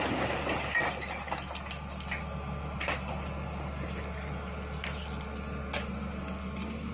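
Sany crawler excavator's diesel engine running steadily under hydraulic load while its bucket works broken rock, with sharp clacks of stone striking stone and steel, four of them, the loudest about a second in. The engine note swells slightly near the end.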